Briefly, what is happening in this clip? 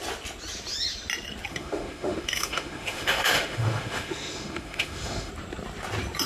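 Metal spoon clicking and scraping against a plate of rice during eating, with soft chewing.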